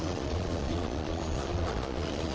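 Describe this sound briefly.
Freight train cars rolling past at steady speed: a continuous rumble and clatter of steel wheels on the rails.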